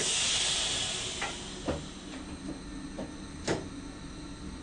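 Compressed air on an SGM Sprinter train venting in a short, loud hiss lasting about a second, followed by a few sharp clicks and knocks.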